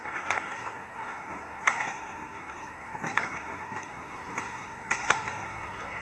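Badminton rally: sharp strikes of rackets hitting the shuttlecock, about one every second and a half, over steady arena background noise.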